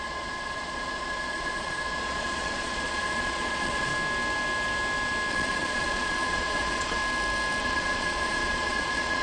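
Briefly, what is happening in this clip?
A steady whirring, engine-like noise with a few high steady whine tones, growing gradually louder.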